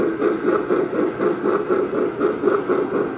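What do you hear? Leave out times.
Lionel Rio Grande 4-6-6-4 Challenger O-gauge model steam locomotive running under load, its onboard sound system giving a rhythmic steam chuff over the rolling noise of the train on three-rail track.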